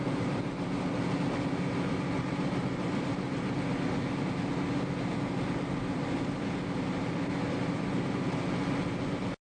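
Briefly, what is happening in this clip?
Tractor-trailer's diesel engine and road noise heard from inside the cab while cruising on the highway.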